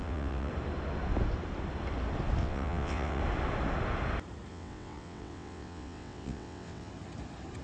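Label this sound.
wind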